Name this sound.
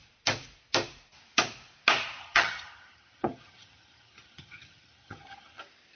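hammer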